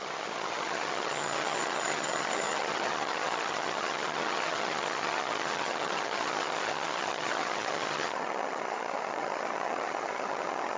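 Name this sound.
river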